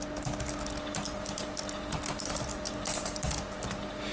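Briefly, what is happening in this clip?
Typing on a computer keyboard.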